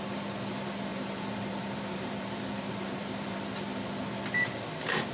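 Daewoo microwave oven running with a steady hum while it heats food. Near the end there is a short beep, the hum stops, and the door latch gives a loud click as the oven is opened mid-cycle.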